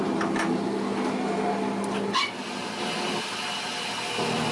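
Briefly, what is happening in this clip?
Metal-working lathe running with a steady motor and drive hum.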